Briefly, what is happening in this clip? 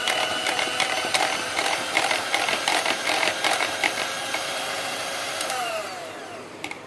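Laboratory overhead mixer's small electric motor whining steadily as its rod stirs gel in a plastic beaker, with rapid clicking throughout.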